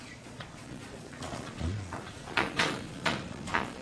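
Chalk striking and scraping on a blackboard in four or five short, sharp strokes in the second half, after a single dull thump about two seconds in.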